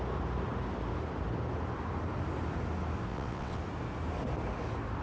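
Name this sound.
traffic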